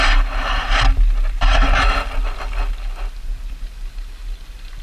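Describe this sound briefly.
A hooked bass splashing and thrashing at the water's surface beside the bank.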